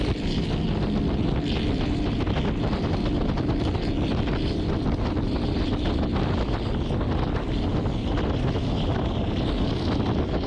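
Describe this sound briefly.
Ranger bass boat running fast on plane through rough, choppy water: a steady outboard engine drone under heavy wind buffeting on the microphone, with the hull knocking over the chop.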